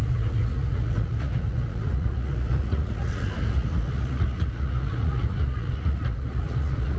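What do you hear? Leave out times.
Retro tram running along its street track.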